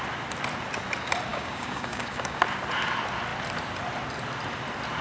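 A ridden horse walking on soft dirt arena footing: faint, irregular hoof steps with a few light clicks over a low steady hum.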